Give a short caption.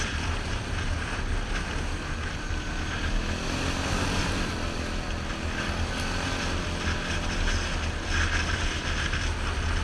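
Yamaha Grizzly 660 ATV's single-cylinder four-stroke engine running under way on a trail ride, its pitch rising and falling a little with the throttle, with wind buffeting the helmet microphone.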